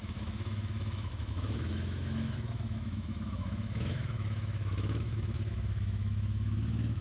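Honda Transalp's V-twin engine running at low revs, steady, as the motorcycle is ridden slowly forward.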